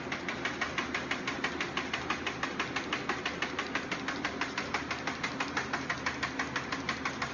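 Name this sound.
bag machine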